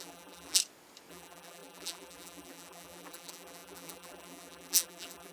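A handful of small, sharp clicks of plastic and metal parts handled in the fingers as microphones are fitted into a camcorder's plastic front cover ring, the two loudest about half a second in and about four and a half seconds in.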